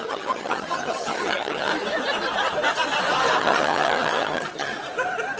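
Audience laughing: a dense, continuous wash of laughter that eases off a little toward the end.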